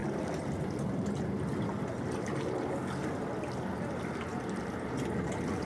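Small waves lapping against the tubes of an inflatable boat, with a few faint ticks.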